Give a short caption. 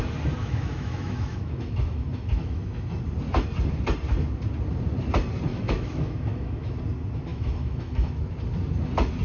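Passenger train rolling past.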